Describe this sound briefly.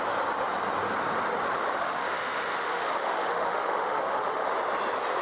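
Freight train of loaded double-deck car-carrier wagons, hauled by an electric locomotive, rolling past at close range: a steady wheel-and-rail noise with the clatter of the wagons.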